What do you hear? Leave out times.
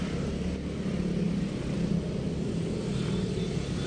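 Road traffic: motor vehicle engines running and passing, with engines revving at times.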